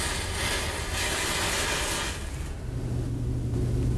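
A paper match flaring and burning with a soft hiss for about two and a half seconds. A low steady hum comes in near the end.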